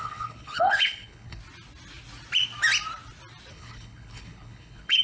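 Cockatiel giving short whistled chirps in four bursts a second or two apart, the notes sliding sharply in pitch, some rising, with a brief held whistle after some of them.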